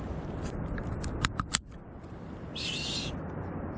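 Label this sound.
gull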